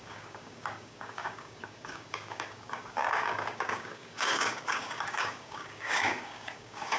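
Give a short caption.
A cardboard box of 12-gauge buckshot shotshells being opened by hand and the shells taken out and handled: scraping of the card and light clicks and taps of the shells.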